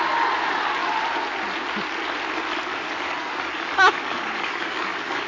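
Audience applauding, with one short cheer from a single voice about three and a half seconds in.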